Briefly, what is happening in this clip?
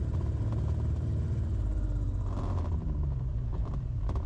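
A self-launching glider's retractable engine and propeller running at climb power with a steady low drone.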